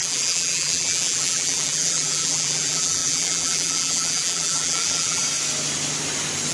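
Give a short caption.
Steady drone of a continuous mercerising range running: its geared drive motors and fabric rollers turning, with a low hum, a few faint steady tones and a high hiss over it.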